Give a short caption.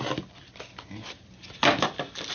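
Cardboard box and paper packaging being handled in short rustles and clicks.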